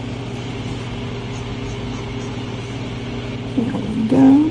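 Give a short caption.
A steady low hum.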